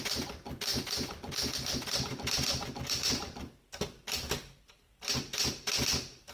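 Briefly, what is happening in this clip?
Wide-carriage Olympia SG1 manual typewriter being typed on.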